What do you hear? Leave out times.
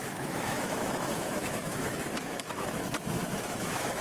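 Skateboard wheels rolling over rough concrete in a steady roar, with a few sharp knocks of the board against the ground along the way.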